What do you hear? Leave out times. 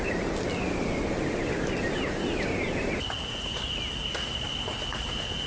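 Laid-in nature ambience that changes abruptly several times, with scattered small bird chirps throughout.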